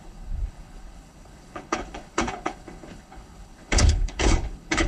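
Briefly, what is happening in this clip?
Hard parts knocking and clattering as a radiator and its mounting hardware are handled in a pickup's front radiator support.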